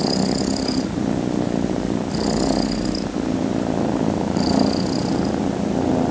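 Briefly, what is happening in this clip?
Kitten purring, a steady low rumble.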